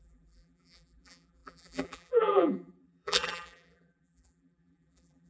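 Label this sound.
scissors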